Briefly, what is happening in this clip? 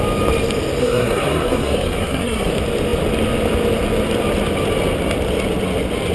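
E-Z-GO RXV golf cart driving along a paved path, heard from a camera mounted low on its body beside the wheel: a steady rumble of tyres and wind, with a faint whine that rises and falls in pitch in places as the speed changes.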